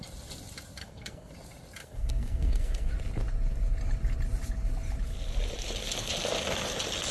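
A Rexton Sports pickup driving over a rough dirt track. At first it is faint with scattered clicks. About two seconds in it becomes a loud low rumble of engine and road noise heard from inside the cab. Near the end this gives way to a steady hiss of running stream water and wind.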